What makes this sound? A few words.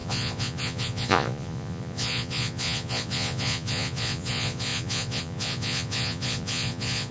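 spray can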